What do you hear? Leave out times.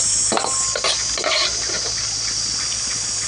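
A metal ladle scraping and knocking against a wok as stir-fried food is scooped out onto a plate, with scattered clicks and clatter.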